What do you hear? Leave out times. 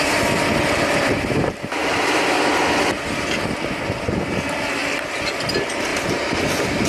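Caterpillar M315 wheeled excavator's diesel engine and hydraulics running steadily while it works, with the occasional knock. The level drops and shifts suddenly several times.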